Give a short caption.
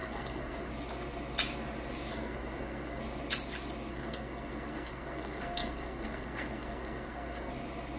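Someone eating a seafood boil: soft wet squishing and chewing.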